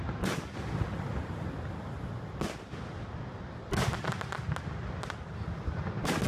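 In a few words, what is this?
fireworks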